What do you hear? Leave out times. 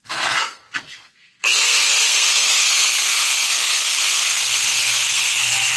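Angle grinder cutting steel angle iron.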